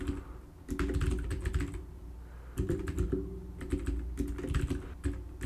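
Computer keyboard typing, in quick runs of keystrokes with short pauses between them.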